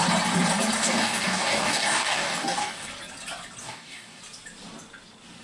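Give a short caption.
Toilet cistern flushing with its water supply shut off at the isolation valve.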